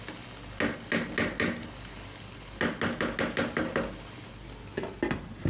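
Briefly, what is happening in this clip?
Wooden spatula stirring thick simmering jollof rice in a non-stick pan, knocking against the pan in quick runs of sharp taps over a low steady sizzle of the bubbling sauce.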